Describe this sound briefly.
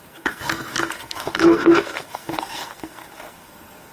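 Handling noise from a camera being carried and set down.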